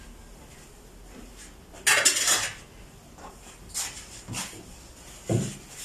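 A metal utensil scraping and clinking against a metal tray: one longer, loud scrape about two seconds in, then a few lighter knocks and clicks.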